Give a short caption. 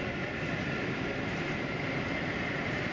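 Model diesel locomotive hauling a goods train along a model railway layout: a steady running sound with a high, even note that grows a little stronger as the train approaches.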